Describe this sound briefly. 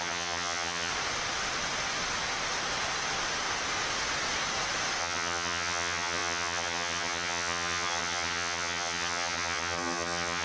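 Steady rushing air noise in a Boeing 787 flight deck during descent, an even hiss that holds at one level throughout.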